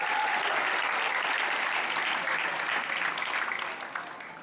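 Audience applauding at the end of a gondang ensemble piece: dense clapping that swells at the start and dies away near the end.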